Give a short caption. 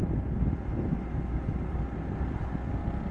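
Small single-cylinder motorcycle engine running at road speed under heavy wind buffeting on the microphone.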